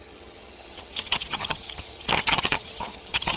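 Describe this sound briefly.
Vacuum cleaner with a brush attachment sucking up nut shells, beads, buttons and bits of plastic from carpet: rapid crunching and crackling as the debris rattles up the hose, over the steady hum of the motor.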